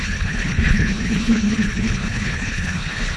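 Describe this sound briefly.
Wind buffeting the microphone and water rushing and splashing past an inflatable banana boat as it is towed at speed, a steady noisy rush with a heavy, uneven low rumble.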